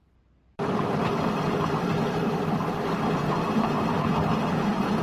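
An engine running steadily at idle, cutting in abruptly about a second in.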